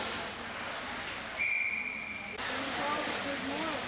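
A hockey referee's whistle: one steady, shrill blast about a second long in the middle, over rink chatter and crowd voices.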